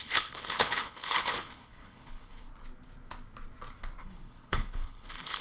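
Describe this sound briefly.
Plastic hockey card pack wrappers crinkling and tearing as packs are opened and cards handled.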